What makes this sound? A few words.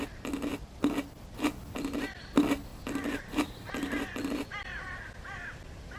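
footsteps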